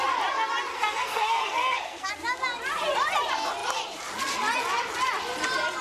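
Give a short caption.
A group of children talking and calling out at once, many high voices overlapping.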